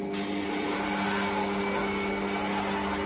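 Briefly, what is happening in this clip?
Electric stand mixer running steadily while it kneads a stiff pizza dough, its motor giving an even, unchanging hum.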